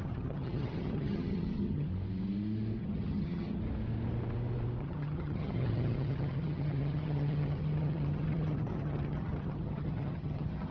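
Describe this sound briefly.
Enduro race car's Nissan engine heard from inside the cabin, its pitch rising and falling again and again as the driver gets on and off the throttle around the track.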